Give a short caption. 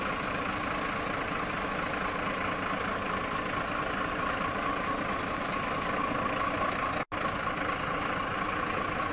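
IVECO truck's diesel engine idling steadily.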